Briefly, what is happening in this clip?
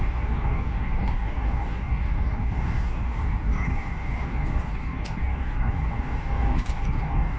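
Moving passenger train heard from inside the carriage: a steady rumble of wheels on rail and carriage noise, with a faint steady tone and a few light clicks.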